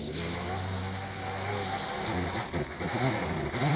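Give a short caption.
Gas chainsaw starting up and idling steadily.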